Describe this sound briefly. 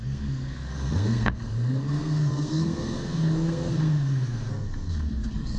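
Demolition derby car's engine heard from on board, revving up and dropping back again and again.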